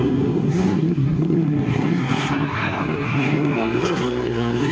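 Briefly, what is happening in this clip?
Motocross dirt bike engine revving, its pitch rising and falling again and again.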